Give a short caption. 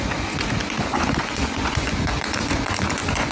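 Paper and cardboard packaging being handled and opened by hand: rustling, crinkling, taps and scrapes of a paper shopping bag and a cardboard shipping box.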